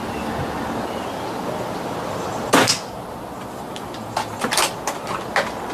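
A single shot from a .177 Reximex Regime PCP air rifle fitted with a Robert Lane regulator: one sharp crack a little under three seconds in. A few lighter clicks follow about two seconds later.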